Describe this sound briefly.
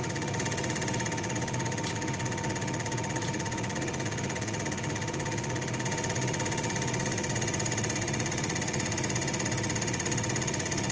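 Dayel common-rail injector test bench running a steady injector test: its motor-driven high-pressure pump gives an even, unchanging hum with several steady tones.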